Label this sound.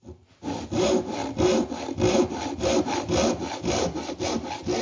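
hand saw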